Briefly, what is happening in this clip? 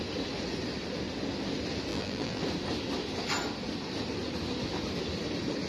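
Canadian Pacific freight train's boxcars and empty centerbeam flatcars rolling past at close range, a steady noise of wheels on rail, mostly low-pitched.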